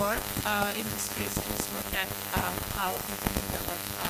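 A woman speaking into a microphone in a large hall, over a steady crackling hiss of recording noise.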